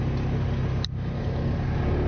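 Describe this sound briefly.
Polaris Ranger 570 UTV's single-cylinder engine running while driving a dirt trail, its pitch rising and falling with the throttle.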